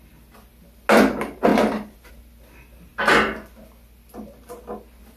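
Hard plastic parts of a Roomba S9 self-emptying base knocking together as a molded plastic piece is fitted onto the base's housing by hand: three louder knocks, then a few light clicks near the end.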